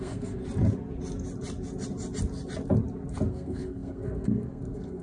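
Kitchen knife scraping and cutting at a raw chicken on a wooden cutting board while it is deboned: a run of short, faint scraping strokes with about four soft knocks.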